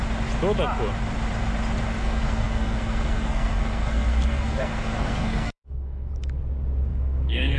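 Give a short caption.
Heavy truck's diesel engine idling steadily while stopped at a motorway toll machine.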